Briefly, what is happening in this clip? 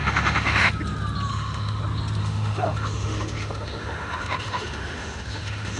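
A hen clucking.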